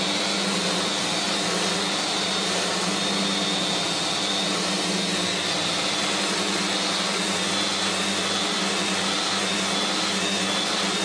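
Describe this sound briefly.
Festool Rotex RO 125 sander running in rotary (disc) mode, 80-grit paper on a hard pad grinding down rough, unjointed purpleheart. A dust extractor draws at full suction through the attached hose. Steady, loud running with a constant hum and a strong sanding hiss.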